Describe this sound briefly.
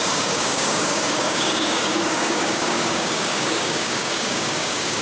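Road traffic driving through standing floodwater: a steady hiss of tyres spraying water, with short horn beeps now and then.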